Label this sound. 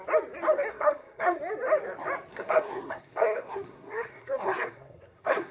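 dog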